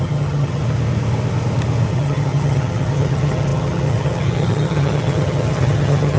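Diesel freight locomotives of a CSX train, GE C40-8W units, running as the train approaches: a steady low engine drone that slowly grows louder.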